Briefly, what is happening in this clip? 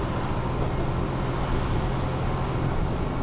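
Kanto Railway KiHa 5000 diesel-hydraulic railcar accelerating from a stop, heard from inside the car. The diesel engine drones low and steady while a fainter whine climbs in pitch as the train gathers speed.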